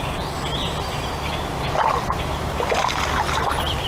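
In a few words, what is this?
outdoor ambience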